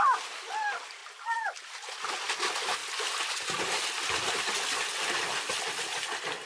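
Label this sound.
splashing water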